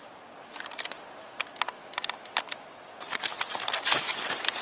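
Typing and clicking on a computer keyboard: a few scattered keystrokes at first, then a faster, denser run of clicks from about three seconds in.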